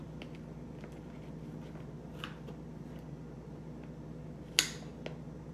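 Kitchen scissors snipping through a flat sheet of food: a few quiet snips, then one sharp snap of the blades about four and a half seconds in, followed by a smaller one.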